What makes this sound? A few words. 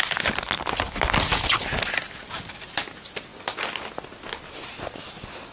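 plastic wrap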